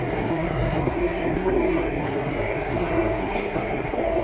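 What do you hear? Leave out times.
Alstom Metropolis C830 metro train running between stations, heard from inside the car: a steady rumble of wheels on rail with a few steady humming tones.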